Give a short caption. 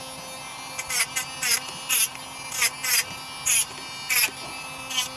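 Electric nail drill (e-file) running with a steady high buzz, broken by repeated short bursts of grinding noise as the bit works the acrylic nails.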